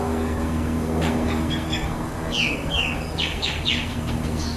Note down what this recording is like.
Planes, flies and birds all buzzing around. Zoom H4n